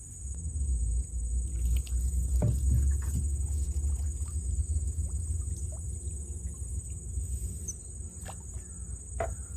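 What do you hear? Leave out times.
Steady high-pitched chorus of insects, such as crickets, over a low rumble, with a few scattered sharp clicks.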